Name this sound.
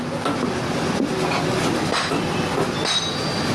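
knocking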